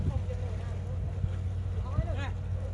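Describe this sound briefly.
A motor running steadily with a low, even hum, while faint voices call out now and then.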